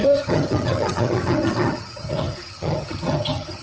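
Bell peppers rubbed together, squeaking as if made of plastic, with a woman laughing.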